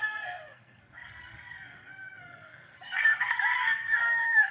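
Several gamecock roosters crowing, their calls overlapping. The loudest crow starts about two and a half seconds in and lasts nearly two seconds.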